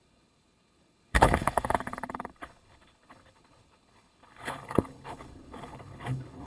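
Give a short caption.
Weather-balloon payload box jolting and rattling.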